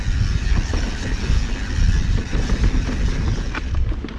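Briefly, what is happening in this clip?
Mountain bike's freewheel hub clicking while coasting, over the rumble and knocks of the tyres and frame on rocky trail.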